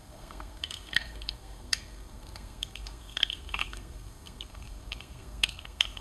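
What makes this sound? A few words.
plastic bricks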